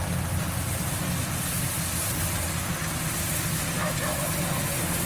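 Kubota DC-93 combine harvester's 93-horsepower diesel engine running steadily under load as the machine cuts rice, a continuous deep hum with a hiss of machinery over it.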